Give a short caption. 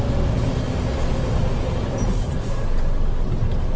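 Scania truck's diesel engine running, heard from inside the cab on a winding mountain road.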